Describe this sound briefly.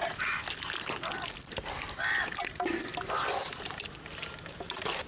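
Wet squelching and slapping of hands kneading whole chickens in a thick curd-and-spice marinade in a large aluminium pot, with sharp clicks as the meat slaps against itself and the pot. A few short nasal honk-like calls sound in the background.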